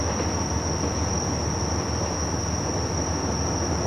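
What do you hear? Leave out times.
Crickets trilling steadily on one high note.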